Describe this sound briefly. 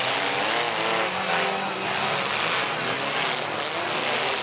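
Several demolition derby car engines revving at once, their pitches rising and falling as the cars accelerate and ram one another in the arena.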